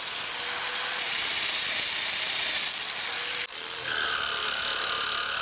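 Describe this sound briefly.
Jigsaw cutting a cherry board, its motor running steadily with a wavering whine as the blade works through the wood.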